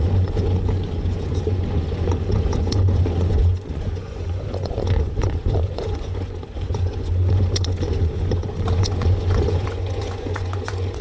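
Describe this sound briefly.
Riding a mountain bike, recorded on board: wind rumbling on the microphone and tyres on gravel and dirt, with frequent sharp rattles and clicks from the bike over rough ground.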